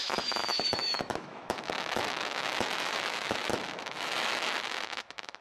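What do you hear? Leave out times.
Saturday Night Special 36-shot fireworks cake firing whistling tails, each a slightly falling whistle, among sharp reports.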